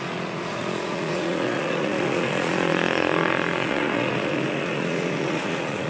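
A vehicle engine running steadily, swelling a little in loudness about two and a half seconds in and then easing back.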